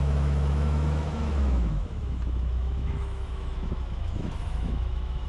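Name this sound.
forklift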